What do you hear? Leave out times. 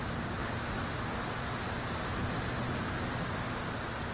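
Steady loud wind rush over the microphone of a camera mounted on a low-flying model aircraft, with a faint steady motor hum underneath.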